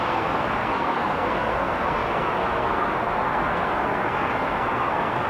The gigantic cathedral with the park across the street is silenced. No one in sight, only the wind and birds passing by.
Northern Ireland, United Kingdom